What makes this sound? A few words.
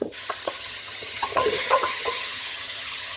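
frying pan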